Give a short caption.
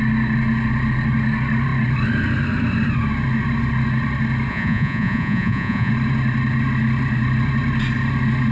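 Motorcycle engine idling and running at low speed.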